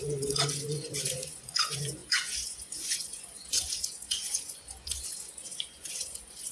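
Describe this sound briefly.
Bare hands squeezing and tossing shredded raw mushrooms in a small plastic bowl to coat them with chili powder: irregular wet clicks and crackles.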